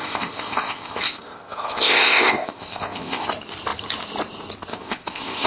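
Close-miked chewing of sukiyaki beef and rice: soft wet mouth clicks and smacks, with one short breathy rush of noise about two seconds in.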